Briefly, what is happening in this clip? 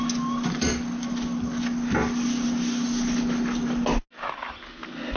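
Sharp plastic clicks and knocks as a hard plastic trim piece beside a Toyota Tundra's headlight is pried and pulled loose by hand, over a steady low hum.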